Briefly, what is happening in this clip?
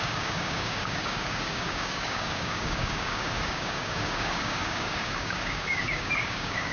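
Heavy, steady rain pattering down in a downpour.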